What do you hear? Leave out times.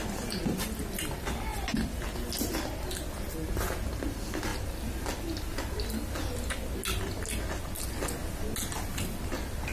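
Close-up eating sounds of a person eating by hand, wiping fingers across a steel plate and taking the last mouthfuls of khichdi. The sounds are soft chewing, lip smacks and finger-sucking, heard as irregular short clicks.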